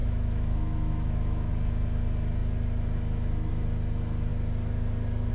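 Holden Captiva's 3.2-litre V6 running at raised, held revs (about 2,500 to 2,800 rpm), heard from inside the cabin. It is running badly, with misfires logged on cylinders 2, 4 and 6. It gets louder near the end.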